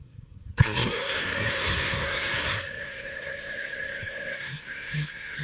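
Angle grinder switched on about half a second in, its motor whining up to speed, then grinding along a forged steel knife blade with a pulsing rhythm of about two strokes a second near the end.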